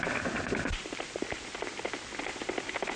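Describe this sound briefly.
Horses galloping on dry dirt: a dense run of hoofbeats over the hiss and crackle of an old film soundtrack.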